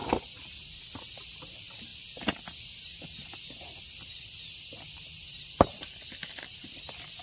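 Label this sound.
hammer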